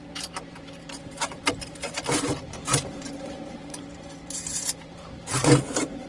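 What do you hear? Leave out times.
Steel parts of a homemade lathe knock and clank as they are handled on the steel bed.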